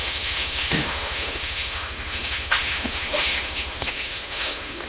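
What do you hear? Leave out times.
A flat metal spatula stirring in a steel kadai of simmering fish curry with water lily stems, the curry sizzling and bubbling, with scattered clicks and scrapes of the spatula against the pan.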